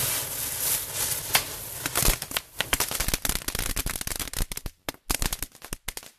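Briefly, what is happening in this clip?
Small ball-type firework novelty.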